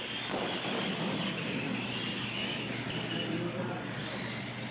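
Electric radio-controlled monster truck driving across a concrete floor: a steady motor whine with tyre noise.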